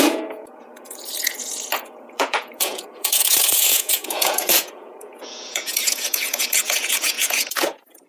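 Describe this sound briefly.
Kitchen handling noises: scattered knocks and clinks of a glass measuring cup, a ceramic mug and a spoon, with two bursts of rustling and dead silent gaps between short clips.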